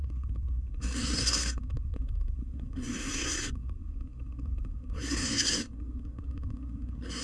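Barn owl giving four harsh, hissing screech calls about two seconds apart. Each lasts about half a second, swells and then cuts off. This is the wheezy begging call typical of a female barn owl asking her mate for food.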